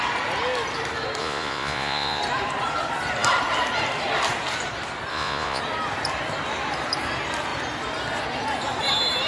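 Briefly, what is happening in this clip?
Volleyball tournament in a large, echoing hall: a steady babble of many voices, with the sharp thuds of volleyballs being hit and bouncing across the courts and brief high squeaks now and then.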